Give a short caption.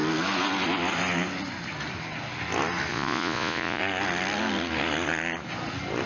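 Motocross bike engines revving up and down again and again as riders race over jumps and ruts.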